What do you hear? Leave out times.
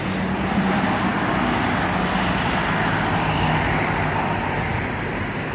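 Steady road traffic noise from cars passing on a wide multi-lane road, with a low engine hum that swells and fades as vehicles go by.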